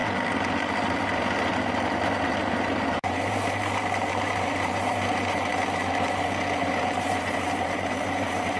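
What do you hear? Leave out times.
Countertop electric blender running, puréeing red chili peppers and garlic into a runny red sauce.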